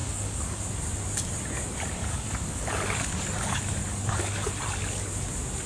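Shallow water splashing and sloshing as a person steps out of a canoe and drags it toward the bank, in a run of short irregular splashes a few seconds in, over a steady high hiss.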